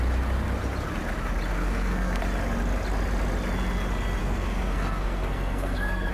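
Steady low rumble under an even hiss, outdoor noise with no clear single event; a faint steady hum joins in about one and a half seconds in.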